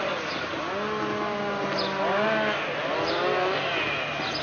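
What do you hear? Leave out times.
Several people's voices talking, over a steady low hum.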